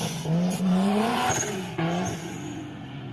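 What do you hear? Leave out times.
Off-road buggy's engine revving up and falling back over and over as it climbs over dirt mounds on a muddy course.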